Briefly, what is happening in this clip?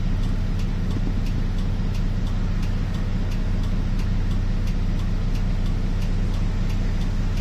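City bus engine idling in slow traffic, heard from inside the cabin as a steady low hum, with a faint regular ticking over it.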